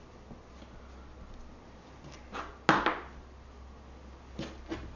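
Garlic seasoning shaker being shaken and tapped over meat: a few light taps, with one sharper knock about three seconds in.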